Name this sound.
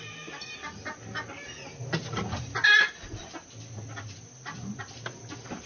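chicken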